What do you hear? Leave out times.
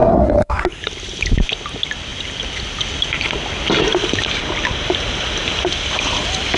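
Underwater sound picked up by a diving camera: a low rumble with a steady humming tone.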